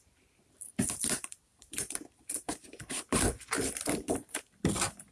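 Packing tape being cut and torn off a cardboard box, with the cardboard rustling as the box is handled: an irregular run of short scrapes and rips.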